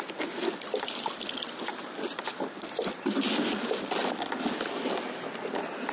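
Water lapping and dripping around a stand-up paddleboard as a wet rope is hauled in, with many small splashes and drips and a louder splash about three seconds in.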